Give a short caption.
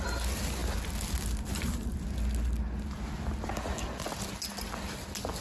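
Handling noise from a hand-held phone camera being carried, a steady low rumble, with footsteps and scattered light clicks and knocks at irregular moments.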